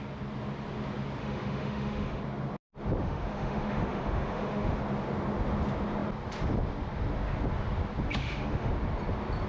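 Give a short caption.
Cordless nail gun firing brad nails into wooden trim, several single sharp shots at uneven intervals, over a steady background hum.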